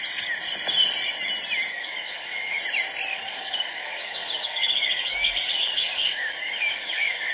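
Morning chorus of many small songbirds, a dense run of overlapping high chirps and trills.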